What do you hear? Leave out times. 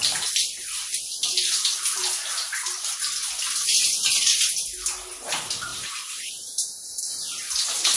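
Water spraying from a handheld shower head onto skin and hair in a tiled shower, the splashing changing in strength as the spray is moved over the body.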